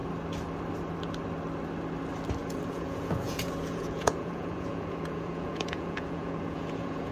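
Small clicks and taps of a smartphone and its suction cup being handled, the sharpest about four seconds in, over a steady low hum.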